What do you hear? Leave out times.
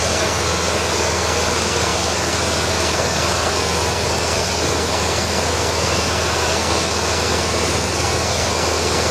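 Steady drone of a Cessna 172's engine and propeller heard inside the cockpit in cruise, a loud even noise over a strong low hum.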